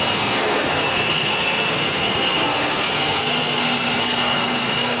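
Continuous belt conveyor fryer line running: a loud, steady machine noise with a constant high whine, joined about three seconds in by a low hum.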